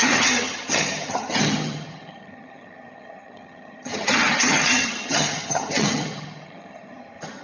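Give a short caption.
Automatic lead-bullet casting machine for double molds cycling.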